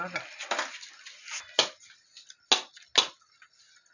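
Steel plates and utensils clinking: several sharp, separate clinks, the loudest about one and a half and two and a half seconds in. A voice is heard briefly at the start.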